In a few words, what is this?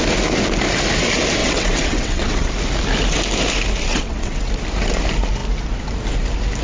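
digging by hand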